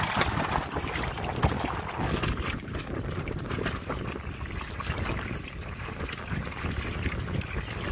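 Wind rumbling on the microphone over the wash of water along the hull of a Windrider 17 trimaran under sail, with one sharp knock about one and a half seconds in.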